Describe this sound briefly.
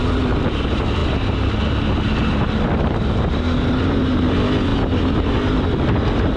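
ATV engine running under way on a gravel trail, its pitch rising and falling again and again with the throttle, over a steady rush of noise.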